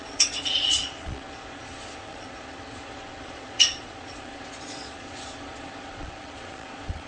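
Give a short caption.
Hands peeling adhesive emblem letters off their plastic backing strip: small clicks and rustles.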